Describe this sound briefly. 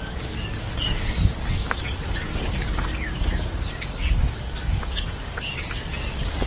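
European starlings calling while they feed.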